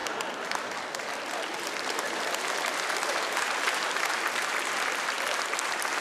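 Theatre audience applauding: a steady patter of many hands clapping.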